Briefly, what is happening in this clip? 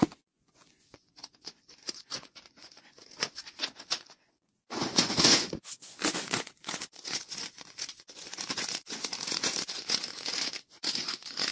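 Plastic chip bags crinkling as they are handled and pushed into the shelves of a wire cart.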